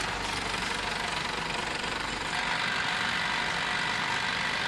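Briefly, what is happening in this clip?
Power sheet-metal shear with a reciprocating blade running steadily, chopping rapidly through steel sheet as a shovel blank is cut to shape.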